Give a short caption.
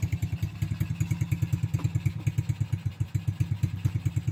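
ATV engine running with a fast, even firing pulse.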